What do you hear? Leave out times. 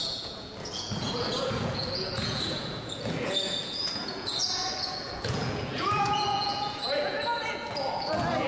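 Live basketball play in an echoing sports hall: a ball bouncing on the court, many short, high-pitched sneaker squeaks, and players and spectators calling out.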